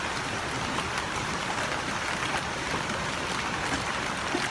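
Hail mixed with heavy rain falling on a street and pavement: a dense steady hiss with many small sharp clicks of hailstones striking the hard ground.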